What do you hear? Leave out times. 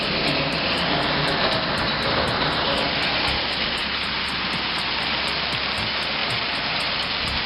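Heavy hailstorm with wind.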